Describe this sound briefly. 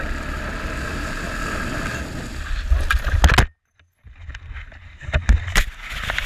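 ATV engine running steadily while riding over gravel, with wind buffeting the microphone.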